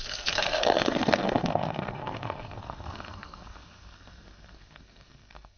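Beer poured in a stream into a glass, starting suddenly with a loud splashing pour. It fades over the last few seconds to faint crackling as the foam settles.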